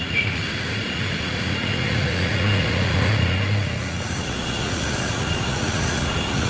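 Engine of a light pickup truck on the steep bend: a steady low hum that grows louder about one and a half seconds in and holds.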